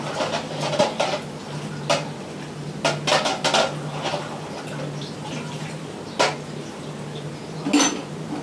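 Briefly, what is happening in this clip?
Scattered sharp clicks and clinks, like small hard objects knocking together.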